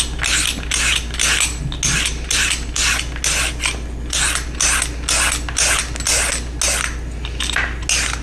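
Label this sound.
vegetable peeler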